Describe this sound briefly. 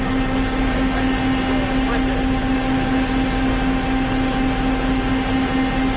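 Steady, unchanging engine drone with a strong low hum and several fixed higher tones above it.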